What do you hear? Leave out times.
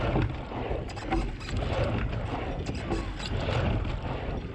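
Water lapping and splashing against the hull of a single rowing scull close to the microphone, with an oar blade stirring the water and wind rumbling on the microphone.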